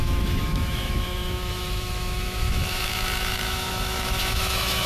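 Large radio-controlled scale helicopter in flight at a distance: a steady drone from its engine and rotor, holding several even pitches.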